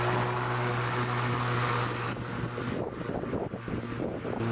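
Murray IQ18WM44 cordless lawn mower, powered by twin 18V lithium-ion batteries, running with a steady electric hum as its blade spins. From about halfway the hum turns rougher and less even, as under the load of cutting grass, and steadies again near the end.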